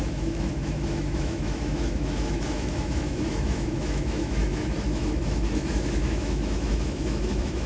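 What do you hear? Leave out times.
Cab noise of a VW T4 Transporter van on the move: a steady engine and road rumble with scattered small rattles from the van.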